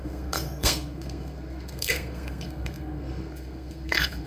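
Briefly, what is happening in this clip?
Kitchen prep sounds: a few sharp knocks of dishes and utensils on a stone countertop.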